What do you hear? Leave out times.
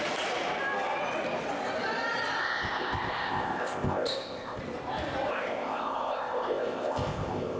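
A basketball bouncing on a hardwood gym floor amid voices calling out and cheering, all echoing in a large gymnasium.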